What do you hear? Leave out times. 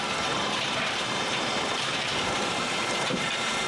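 Log debarking machine running, its spiked rollers stripping bark from logs: a steady dense clatter of crushing and cracking wood and bark, with a faint high steady whine from the machinery.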